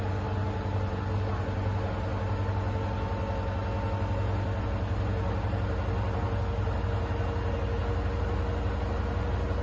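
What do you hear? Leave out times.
Hoover H-Wash 500 washing machine running its colour cycle: a steady low hum from the drum, with a faint motor whine that rises slowly in pitch as the machine gets a little louder.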